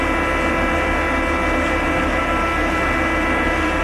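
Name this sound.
motor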